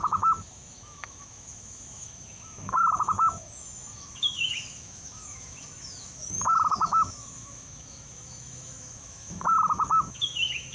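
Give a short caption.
Zebra dove (local perkutut) cooing.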